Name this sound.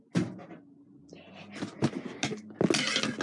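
cardboard box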